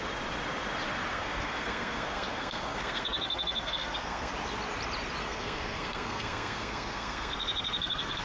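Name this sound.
insect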